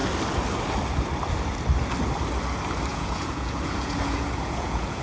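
Small waves washing in and splashing against a stone embankment, a steady rush of water. Wind rumbles on the microphone.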